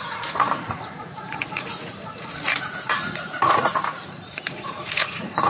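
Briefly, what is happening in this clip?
Kitchen knife slicing kernels off an ear of corn, with the loose kernels dropping and clicking onto a stainless steel tray: irregular scrapes and sharp little clicks.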